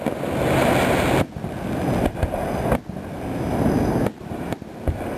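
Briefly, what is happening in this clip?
Aerial fireworks display: shells bursting in a rapid series of sharp bangs, with crackle and rumble between them.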